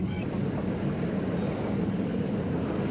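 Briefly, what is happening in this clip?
Nilgiri Mountain Railway toy train running along the track, heard from inside the carriage as a steady rumble.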